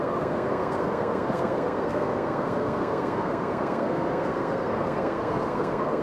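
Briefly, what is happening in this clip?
Steady, unbroken roar of ocean surf along a sandy beach.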